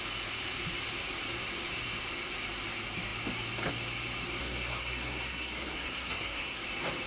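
LBSCR Terrier 0-6-0T tank locomotive standing with steam hissing steadily. A few short knocks come near the end.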